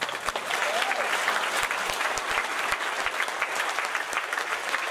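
Audience applauding: many hands clapping together, breaking out suddenly and keeping on steadily.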